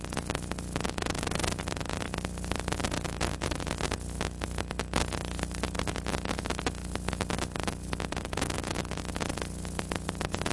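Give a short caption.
Steady electrical hum with its overtones under a constant crackling static hiss, unchanging throughout; no sound of the game itself.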